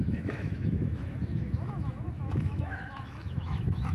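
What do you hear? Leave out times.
Dogs playing at close range.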